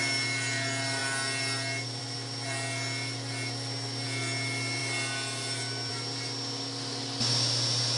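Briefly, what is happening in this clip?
Table saw running and cutting plywood: a steady motor hum and high blade whine, with the rougher noise of the blade cutting through the sheet.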